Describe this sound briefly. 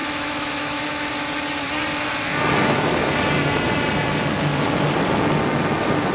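CG035 quadcopter's brushless motors and propellers running as a steady multi-tone drone, heard through the drone's own onboard camera.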